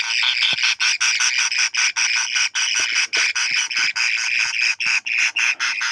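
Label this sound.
budgie chicks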